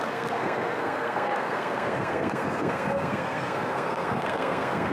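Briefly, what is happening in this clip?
Wind buffeting the microphone over a steady outdoor rumble.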